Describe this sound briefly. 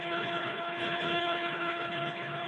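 A Spanish-language football commentator's drawn-out goal cry: one long 'Goooool!' held at a steady pitch.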